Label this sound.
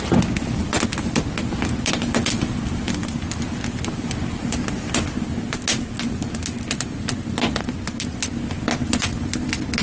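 hand saw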